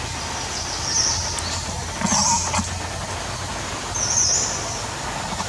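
Three short, high-pitched animal chirps, spaced a second or two apart, over a steady low outdoor rumble.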